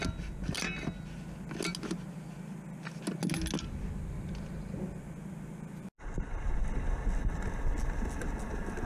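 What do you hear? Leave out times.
Irregular sharp metallic clinks of hand tools on metal parts under the vehicle.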